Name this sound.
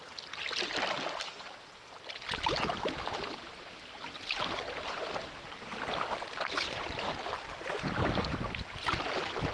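kayak paddle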